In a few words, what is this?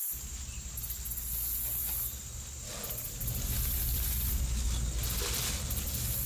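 insects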